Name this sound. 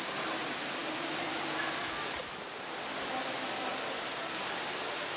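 waterfall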